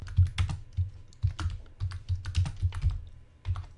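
Typing on a computer keyboard: a quick, irregular run of keystrokes entering a line of text.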